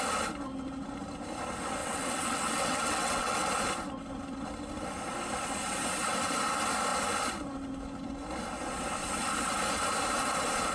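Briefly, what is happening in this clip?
Eureka PowerSpeed upright vacuum cleaner running.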